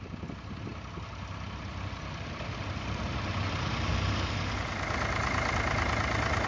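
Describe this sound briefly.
Vintage tractor engines running steadily while pulling mounted ploughs through a field.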